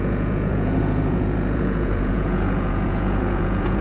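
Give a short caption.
Skid-steer loader engine running steadily, heard from inside the operator's cab.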